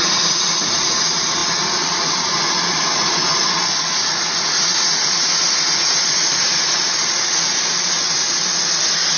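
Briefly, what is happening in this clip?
Steam hissing steadily from the Fletcher Jennings 0-4-0 tank engine Captain Baxter.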